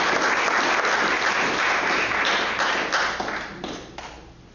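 Audience applauding, dying away with a few last scattered claps about three and a half seconds in.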